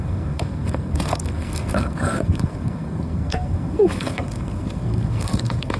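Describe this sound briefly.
Handling noise on a phone's microphone: scattered clicks, knocks and rustling.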